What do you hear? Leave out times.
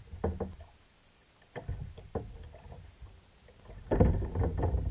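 Choppy water slapping and knocking against a plastic sit-on-top kayak hull: irregular thumps and splashes, heavier in a few clusters.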